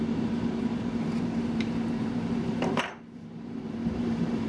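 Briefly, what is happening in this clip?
Adjustable wrench working a brass jet into a Zenith carburetor body: a few light metallic clicks.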